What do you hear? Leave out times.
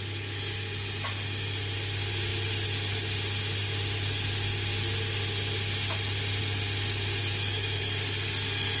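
A workshop belt grinder's electric motor running steadily with a constant hum.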